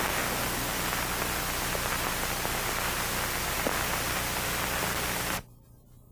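Steady hiss with a low hum from the soundtrack of a worn, old videotape, with a faint tick near four seconds in. It cuts off suddenly about five and a half seconds in.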